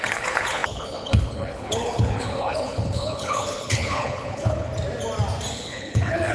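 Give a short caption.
Indoor basketball game in a large sports hall: a basketball bouncing on the hardwood court and players' voices and calls throughout.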